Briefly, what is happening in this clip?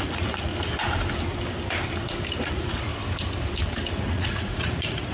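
Several pet hamsters eating in a litter of seed mix and wood shavings: faint, irregular small clicks and crackles of seeds being nibbled and husks and bedding being shuffled, over a steady low hum.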